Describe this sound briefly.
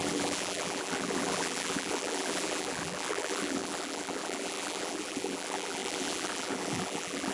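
Fast, rain-swollen creek water rushing steadily around people wading in it.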